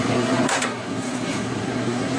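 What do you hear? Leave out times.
Steady hum of kitchen equipment, with two sharp clinks of a utensil or ramekin against a stainless steel mixing bowl.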